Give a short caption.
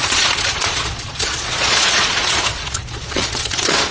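Machete chopping into palm fronds.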